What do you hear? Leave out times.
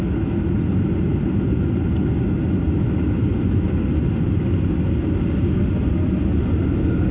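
Jet airliner cabin noise.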